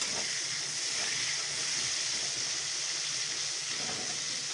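Tomatoes and chillies sizzling steadily in hot oil in an aluminium kadai, stirred with a metal spatula.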